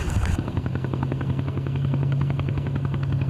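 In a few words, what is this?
hum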